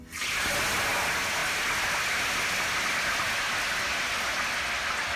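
Hot oil in a wok bursting into a loud, steady sizzle as slices of egg tofu are lowered in from a wire strainer for deep-frying. The sizzle starts suddenly a moment in.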